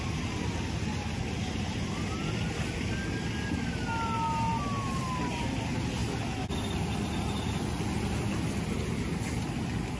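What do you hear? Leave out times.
Steady, loud rumble and hiss of a fire engine running with its hose streams spraying water.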